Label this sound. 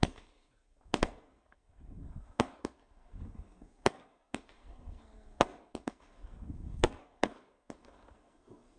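fireworks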